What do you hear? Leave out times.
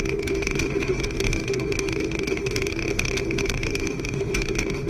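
Loud, steady wind and road noise on a bicycle-mounted camera's microphone while riding.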